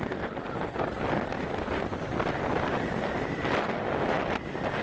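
Wind rushing over the microphone on a moving Yamaha Wild Star cruiser motorcycle, steady throughout, with the bike's V-twin engine running underneath.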